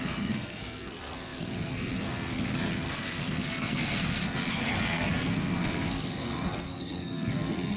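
Radio-controlled scale model T-33 jet flying by, its engine making a steady rushing whine that swells and falls away as it passes about halfway through.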